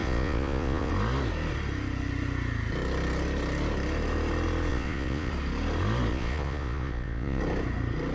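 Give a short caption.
2020 Kawasaki KLX300R dirt bike's single-cylinder four-stroke engine running under way, revving up and dropping back again and again as the throttle is worked.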